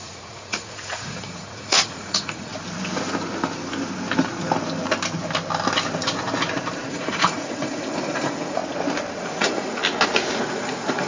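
Hornby OO gauge Q6 model steam locomotive running along the layout track. After a single sharp click about one and a half seconds in, a rattling rumble of wheels and motor grows louder as it comes past, with scattered clicks over the track.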